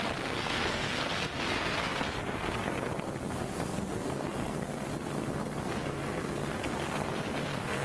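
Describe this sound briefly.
Quadcopter's electric motors and propellers humming steadily while it hovers, heard from its onboard camera with wind noise on the microphone.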